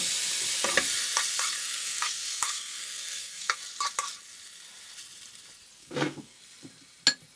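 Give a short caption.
Food sizzling in a frying pan while it is stirred.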